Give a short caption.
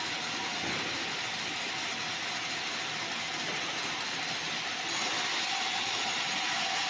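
Sawmill band saw running with a steady hum.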